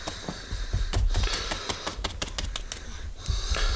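Light, irregular tapping and clicking of paintbrushes dabbing thick acrylic paint onto small canvas panels and a palette, several taps a second with a lull about three seconds in.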